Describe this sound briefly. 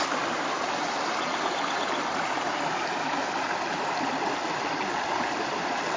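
Shallow creek water flowing over rocks, a steady babble of running water.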